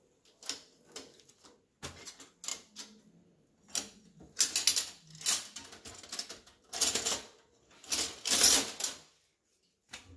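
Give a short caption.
Kitchen handling noise: an irregular run of sharp clicks and knocks with several short, loud scraping clatters.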